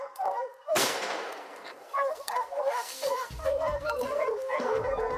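A pack of bear hounds baying at a black bear they have treed. A single lever-action rifle shot goes off about half a second in, the loudest sound, ringing out after the crack. The hounds keep baying after the shot.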